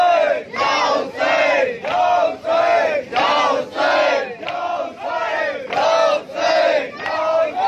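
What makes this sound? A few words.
chanting crowd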